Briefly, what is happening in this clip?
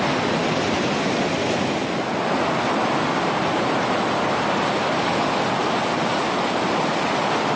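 Heavy shore-break surf: waves breaking and washing up the beach in a steady, unbroken rush.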